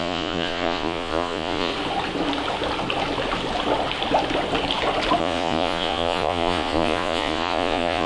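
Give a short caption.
Dry ice bubbling in water inside a small cauldron: a steady, dense gurgling and fizzing as the ice boils off into fog.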